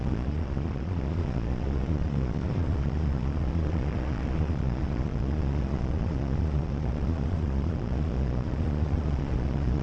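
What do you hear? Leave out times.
Jabiru J160 light aircraft in steady cruise: a constant low drone from its four-cylinder engine and propeller, buried under heavy wind rush on a camera mounted outside the airframe.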